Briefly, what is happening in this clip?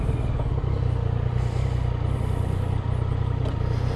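A Yamaha Tracer 900 GT's three-cylinder engine running steadily while the bike is ridden, still on its stock exhaust, with road and wind noise.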